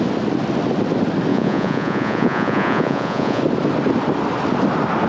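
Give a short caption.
Car driving on a road: steady tyre and road rumble with wind noise.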